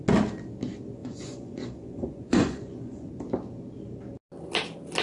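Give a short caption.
Kitchen knife chopping garlic cloves on a wooden cutting board: a few separate knocks.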